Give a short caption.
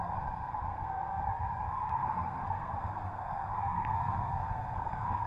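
Wind rushing over a GoPro clamped to a taut kite line, with a steady whine from the line vibrating in the wind.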